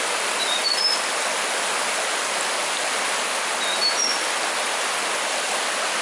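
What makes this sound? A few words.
stream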